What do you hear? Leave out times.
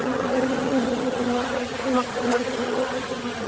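Many honeybees buzzing steadily at a busy hive entrance, a continuous hum with brief louder swells now and then as single bees fly close past.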